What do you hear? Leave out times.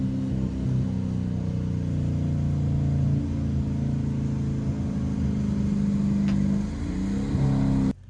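Dodge Challenger R/T's 5.7-litre HEMI V8 cruising steadily at low speed, heard from inside the cabin as a low, even engine drone with small throttle changes, over tyre noise on a wet road.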